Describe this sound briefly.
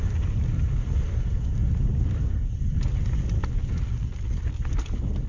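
Wind buffeting the microphone of a camera riding on a mountain bike descending a dirt singletrack, a steady low rumble. Over it come scattered clicks and rattles from the bike and its tyres rolling over loose stones and dirt.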